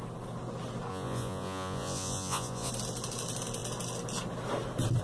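Steady low room hum with faint handling noises from crafting at a tabletop: a sharp click about halfway through and a soft knock near the end.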